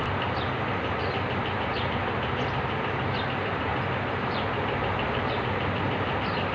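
Steady background hum and hiss, with a small bird chirping short, high, falling notes about once a second.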